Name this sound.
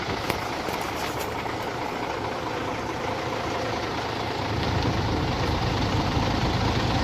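bus engine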